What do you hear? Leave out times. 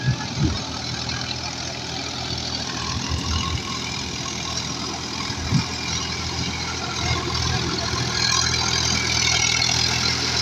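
Sonalika tractor's diesel engine running steadily under load as it pulls a nine-tyne cultivator through a waterlogged field.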